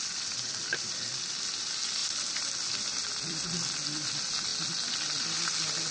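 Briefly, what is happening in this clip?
Vegetables sizzling as they stir-fry in a metal pan on a portable gas stove, with a metal spatula clicking against the pan now and then.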